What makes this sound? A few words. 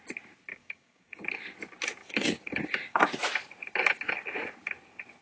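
drill chuck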